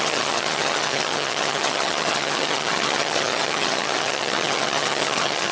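Fast mountain stream tumbling over boulders: a steady, even rush of water.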